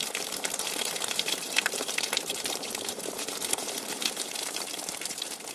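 Rainwater falling fast and hard, a steady pouring hiss made of many small drop ticks and splashes.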